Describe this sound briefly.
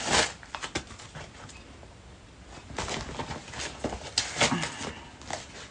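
Handling noise from an Adidas Yeezy Boost 350 sneaker as it is held up and pulled onto a foot: scattered rustles and a few soft knocks and clicks.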